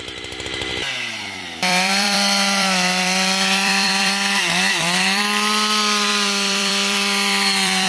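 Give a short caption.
Husqvarna 272XP two-stroke chainsaw at low revs.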